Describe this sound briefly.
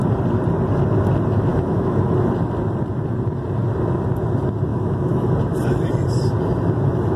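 Steady road noise inside a moving car.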